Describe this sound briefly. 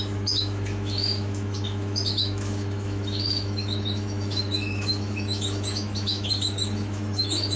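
Finch nestlings begging in the nest, a rapid run of thin, high cheeps that keeps on without pause while the adult feeds them. A steady low electrical hum runs underneath.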